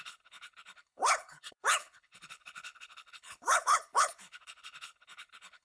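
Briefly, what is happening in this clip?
A dog barking: about ten short barks, some in quick runs of three.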